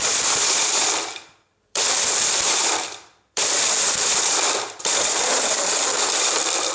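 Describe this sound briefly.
Orpat Kitchen Platinum 1200 W mixer grinder grinding hard dried turmeric pieces in its steel jar.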